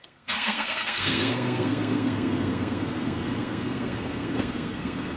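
2001 Toyota Tundra's engine starting about half a second in, then idling steadily.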